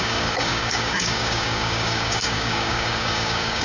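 A handful of light metallic clicks from a small screwdriver working the set screw of a keeper onto a calliope striker rod, the loudest about a second in, over a steady low hum.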